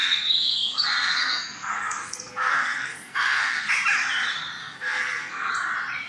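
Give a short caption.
A rookery of rooks cawing.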